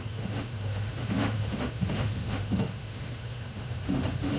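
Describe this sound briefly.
Irregular soft taps and scrapes as a stick dabs and presses Bondo body filler into a crack in a golf cart's front body panel, over a steady low hum.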